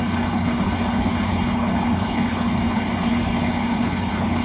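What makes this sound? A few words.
diesel locomotive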